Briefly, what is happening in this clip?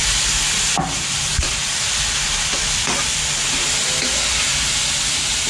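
Onion, tomato, garlic paste and green seasoning sizzling in hot oil in a pot as they are stirred.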